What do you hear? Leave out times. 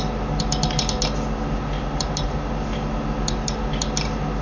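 Scattered clicks of a computer mouse and keyboard, single and in quick runs, over a steady low hum.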